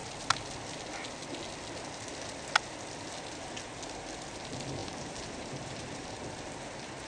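Steady hiss of heavy thunderstorm rain falling on rooftops, with two sharp taps, one just under half a second in and one about two and a half seconds in.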